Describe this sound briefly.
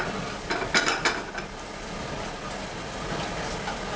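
Long metal spatula scraping and clinking against a nonstick frying pan as whole spices are stirred and roasted in oil.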